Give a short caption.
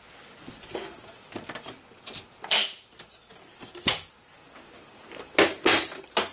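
Hard plastic Hot Wheels Race Crate panels and track pieces being unclipped and handled: a string of irregular plastic clicks, clacks and snaps.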